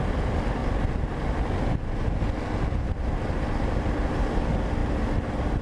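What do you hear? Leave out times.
Yamaha XT660Z Ténéré's single-cylinder engine running steadily at road speed, mixed with heavy wind rush over the microphone.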